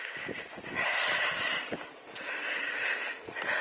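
A walker breathing hard close to the microphone, four long breaths with the loudest about a second in, with faint footsteps on a woodland path.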